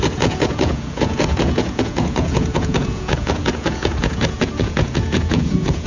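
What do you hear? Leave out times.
Felting needle rapidly stabbing through uncombed brown wool into a felting mat.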